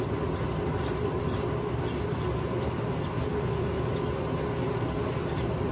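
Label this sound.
grain mill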